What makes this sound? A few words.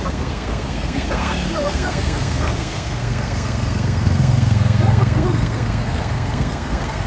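bus engine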